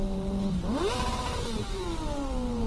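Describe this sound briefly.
Kawasaki Ninja motorcycle engine cruising at a steady pitch.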